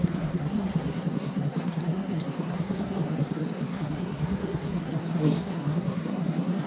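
Small water ripples lapping and trickling against a kayak hull, faint and steady, with a few light ticks.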